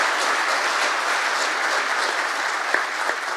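Audience applauding at the close of a speech, the applause thinning out near the end to a few last separate claps.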